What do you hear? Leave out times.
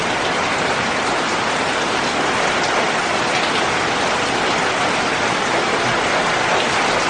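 Heavy rain falling steadily on a corrugated metal roof and concrete-block walls, with runoff streaming off the roof edge.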